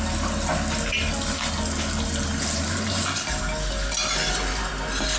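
Spatula and chopsticks clicking and scraping lightly against a frying pan as fish and shellfish are lifted out of the broth, a few sharp clicks the loudest, over a steady low hum.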